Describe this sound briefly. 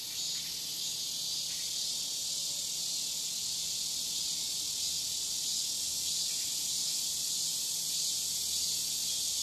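A chorus of cicadas singing loudly in a tree.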